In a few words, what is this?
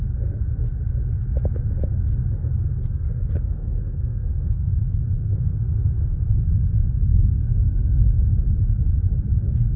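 car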